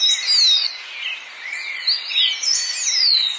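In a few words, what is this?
bird chorus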